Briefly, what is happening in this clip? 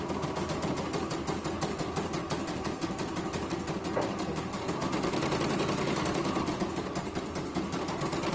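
CNY computerised embroidery machine stitching, its needle bar.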